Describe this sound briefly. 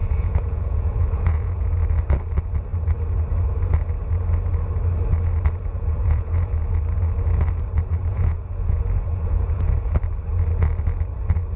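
Wind rushing over an action camera's microphone on a road bike at about 25 to 30 mph: a loud, steady low rumble, with scattered sharp clicks.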